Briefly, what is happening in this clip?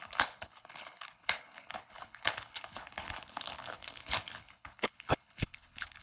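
Thin plastic film and packaging being handled and crinkled, with sharp plastic clicks and snaps in between.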